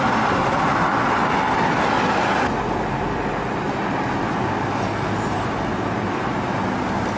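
Steady road and engine noise of a moving vehicle, heard from inside its cabin while driving on a highway. About two and a half seconds in, the noise suddenly drops to a quieter level and stays there.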